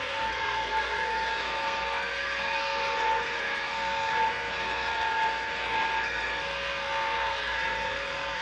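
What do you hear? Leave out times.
Cordless dog hair clippers running with a steady buzzing hum while shaving a dog's leg.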